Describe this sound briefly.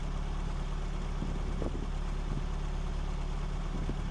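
Safari vehicle's engine running steadily at low revs, a constant low hum, as the vehicle backs slowly away from an advancing elephant.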